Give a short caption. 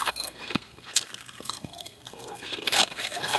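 Powdery refrozen ice being crunched and chewed, a steady run of irregular crisp crackles and crunches.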